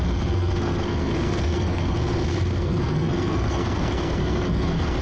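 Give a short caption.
Hanshin Mukogawa Line electric train running along the track at a steady speed, heard from inside the front car: an even rumble of wheels and running gear with a constant hum.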